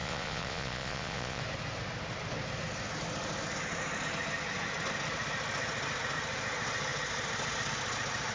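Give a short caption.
Harley-Davidson Street Glide's V-twin idling steadily.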